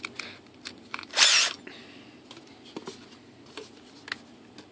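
Handling noises at a workbench: scattered light clicks and taps as a cordless drill and foam and plastic model parts are picked up and moved, with one brief, louder scraping rub about one and a half seconds in.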